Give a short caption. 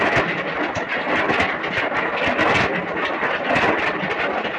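A machine running steadily and loudly, a continuous dense rattling din.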